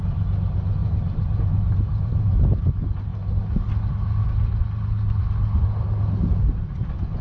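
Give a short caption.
Vehicle engine running steadily at low speed while the bed loaded with scrap bicycles and mower parts is driven along, with scattered knocks and rattles from the load.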